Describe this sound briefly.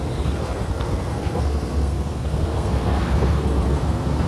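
A lake passenger boat's engine running with a low, steady rumble.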